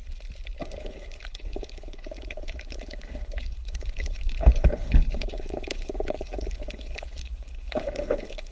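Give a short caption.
Underwater reef ambience picked up by the camera.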